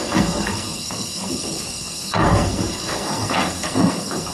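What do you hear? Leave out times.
Irregular knocks and clanks on corrugated iron roof sheeting as it is worked on by hand, coming singly and in short clusters.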